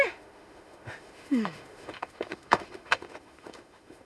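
Footsteps on a paved sidewalk: a handful of sharp, irregular clicks in the second half, one standing out loudest, after a brief word and a falling vocal sound.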